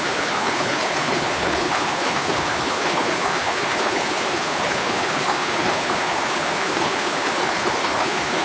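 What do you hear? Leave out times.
Light rain falling steadily, a constant even hiss.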